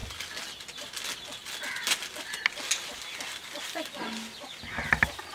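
Chickens clucking now and then, with light clicks and rustles of plastic noodle packets and sachets being handled.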